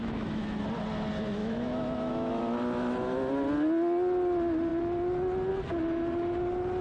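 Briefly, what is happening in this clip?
The 1000 cc Suzuki motorcycle engine of an F1000 single-seater, heard onboard at racing speed.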